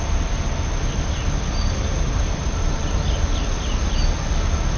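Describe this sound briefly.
Outdoor ambience: a steady high insect buzz.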